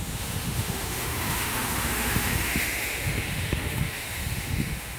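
Storm wind gusting on the microphone in low rumbles, over a steady hiss that swells around the middle and fades toward the end.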